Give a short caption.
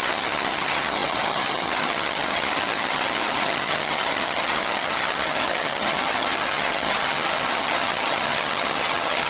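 Steady rushing of the Josephine Falls cascades, white water pouring over and between large boulders.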